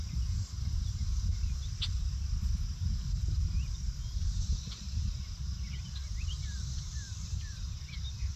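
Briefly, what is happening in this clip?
Steady drone of insects over a low, uneven rumble.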